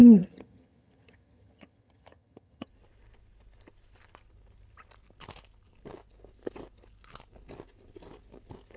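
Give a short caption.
Close-miked eating: a string of small crunches and wet mouth clicks as krupuk crackers and rice with spicy beef are chewed.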